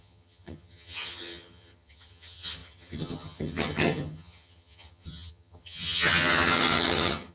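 Handling sounds on a cutting mat: short knocks and rustles as an acrylic ruler and cut fabric are moved about. Near the end comes a longer scraping rub, lasting about a second and a half, as the metal washer weights are cleared off the paper pattern.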